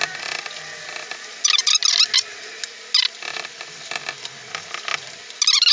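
Sponge scrubbing toothpaste across a white surface, sped up, so the rubbing comes out as high squeaky chattering. There are two short loud bursts, about one and a half seconds in and again about five and a half seconds in, with softer scattered scrapes between them.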